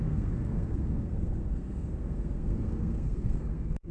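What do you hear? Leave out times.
Steady road and engine rumble heard from inside a moving car.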